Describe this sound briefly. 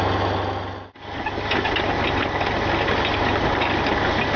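The diesel engine of a Kirovets K-700A tractor running steadily under load while it pulls a Kuhn Discover XM disc harrow.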